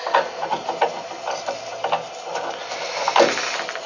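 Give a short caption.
Wrench working a threaded steel gas pipe fitting at a water heater's gas control valve.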